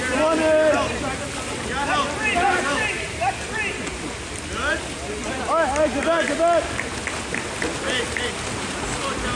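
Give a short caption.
Steady splashing of water polo players swimming and thrashing in a pool.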